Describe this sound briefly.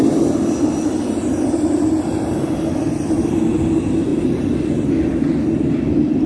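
Homemade small jet turbine on an ice sled running with a high whine.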